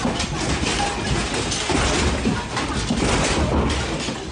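A building shaking in a strong earthquake: a low rumble with the studio's overhead lights and fixtures rattling and knocking irregularly.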